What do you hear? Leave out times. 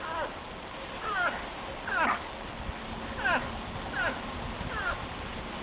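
Young moose calling.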